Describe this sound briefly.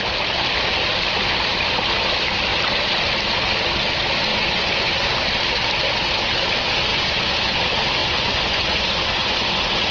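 Steady rush of falling, splashing water in a garden pond, an even unbroken noise.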